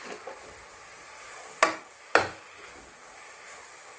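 Metal slotted spoon stirring onion-tomato masala frying in a pressure cooker, with a faint sizzle, and two sharp knocks of the spoon against the pot about two seconds in, half a second apart.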